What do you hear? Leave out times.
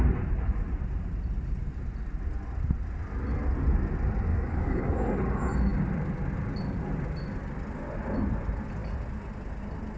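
Dassault Rafale fighter jet in flight.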